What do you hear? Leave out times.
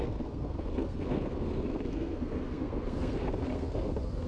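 Wind buffeting the microphone of a bike-mounted action camera while riding: a steady low rushing noise.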